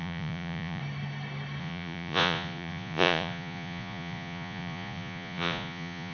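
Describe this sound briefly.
Head lice being cracked between fingernails while picking through wet hair: short, sharp clicks coming irregularly, about five in all, over a steady low hum.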